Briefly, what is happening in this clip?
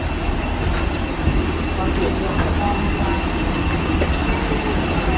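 Steady hum and high whine of a parked airliner and its jet bridge, heard while walking down the bridge.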